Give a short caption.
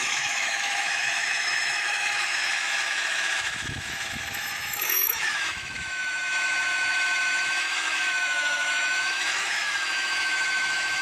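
Magnetic base drill with an annular cutter boring through a steel girder plate: the motor runs with a steady whine under cutting load, its pitch dipping slightly now and then as the feed bears down.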